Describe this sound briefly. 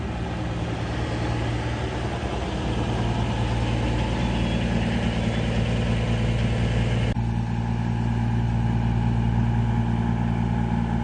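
Class 221 Super Voyager diesel-electric train's underfloor diesel engines idling steadily.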